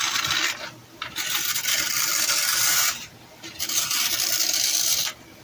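Newspaper being sliced with a knife blade: three long scraping strokes through the paper, with short pauses between them.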